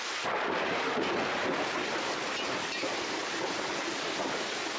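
Heavy rain falling, a loud, steady hiss with no let-up.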